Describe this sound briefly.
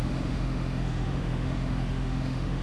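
Motorbike engines idling in city traffic at a stop light.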